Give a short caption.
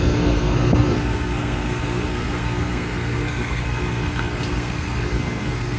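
Bryant Preferred Series heat pump outdoor unit running with a steady hum during its defrost cycle.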